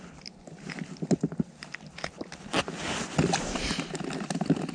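Close handling sounds of an angler unhooking a freshly caught perch on the ice: clothing rustling and snow crunching, with scattered small clicks and one sharp knock about three and a half seconds in.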